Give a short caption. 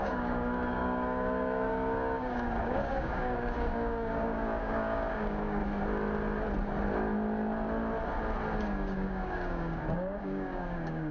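Ferrari F430 GT3's V8 engine heard from inside the cockpit, revving hard through the gears: the pitch climbs again and again and breaks at each gear change, and it drops as the car brakes for corners.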